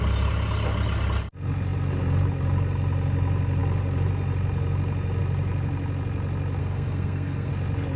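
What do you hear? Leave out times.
Diesel engine of a JCB 3DX backhoe loader running steadily while it loads dung into tractor trailers.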